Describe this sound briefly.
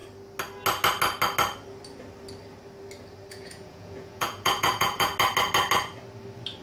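A spoon clinking against a small glass mustard jar and a bowl while mustard is scooped out and knocked off into yogurt. There are two runs of quick, even taps.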